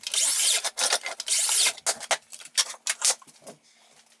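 A plywood strip rubbed across a plywood panel in two harsh rasping strokes, each about half a second long, followed by a few light knocks as it is set in place.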